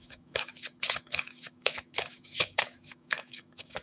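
A deck of oracle cards being shuffled by hand: a quick, irregular run of light, crisp card snaps, three or four a second.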